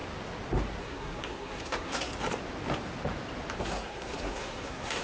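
Clothes being handled and set down on a wooden floor: two soft thumps about a second apart near the start, then light fabric rustling and small clicks.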